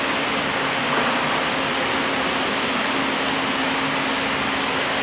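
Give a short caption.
Steady, even hiss with a faint low hum underneath and no speech, the constant background noise of the room.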